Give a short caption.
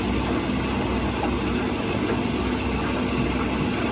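Whirlpool front-loading washing machine filling with water: a steady rush of water into the drum at the fill stage, before the main wash starts.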